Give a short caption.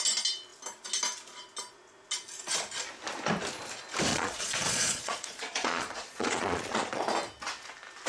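Cinder blocks of a chimney being taken apart by hand: repeated scraping, clinking and knocking as blocks are worked loose and lifted off the stack, with broken bits of block and debris rattling.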